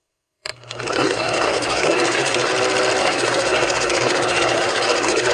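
Film projector running over a countdown leader: a steady, fast mechanical clatter with a motor hum that rises slightly as it starts about half a second in, then holds steady, and a sharp click near the end.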